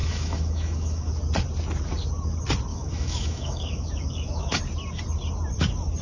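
A long-handled hoe striking into the soil four times, sharp strikes one to two seconds apart, as the ground is dug to lift arrowroot rhizomes.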